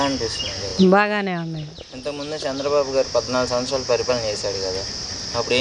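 A steady, high-pitched chirring of insects, pausing briefly about half a second in, behind a woman talking.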